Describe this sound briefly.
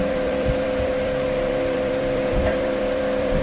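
Steady electrical hum with one strong high tone, plus a few faint clicks from wire handling.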